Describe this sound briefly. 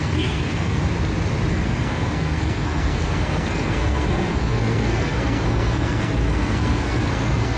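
City street traffic: car engines running and passing, a steady low rumble.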